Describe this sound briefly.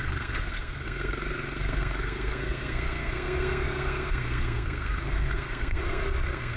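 Mini dirt bike's small single-cylinder engine running under way, heard from a helmet-mounted camera.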